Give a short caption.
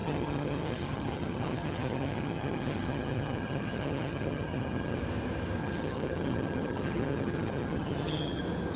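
Northern line 1995 Stock tube train running into an underground platform, loud throughout.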